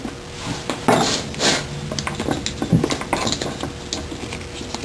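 Hard plastic clicks and knocks from a large Master Chief action figure being handled and stood up on a wooden tabletop, with the loudest knock about a second in and a run of small ticks in the middle.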